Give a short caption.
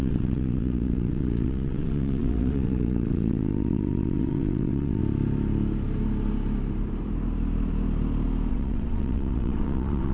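BMW R nineT's 1170 cc boxer twin running under way in town traffic.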